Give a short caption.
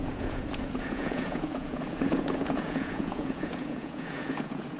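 Mountain bike rolling fast along a dirt singletrack: steady tyre and wind noise with frequent rattles and knocks from the bike over bumps and roots.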